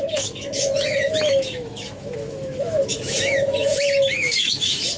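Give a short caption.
Diamond doves cooing: a run of soft, low, arched coos repeating and overlapping from several birds, with higher bird chirps mixed in.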